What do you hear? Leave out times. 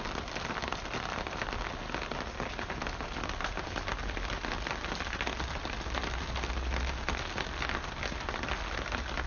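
Steady rain falling, a dense, even patter of drops with a low rumble underneath.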